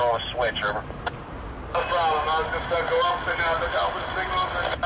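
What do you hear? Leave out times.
Railroad radio voice transmissions over a scanner, several in a row that start and stop abruptly, over a low steady background rumble.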